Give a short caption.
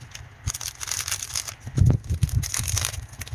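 Crinkly plastic wrappers of individually packed monaka sweets being torn open and handled in irregular rustling spurts, with a few soft knocks as the sweets are set down on a waffle maker's plate.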